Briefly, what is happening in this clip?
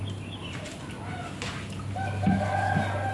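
Chickens calling.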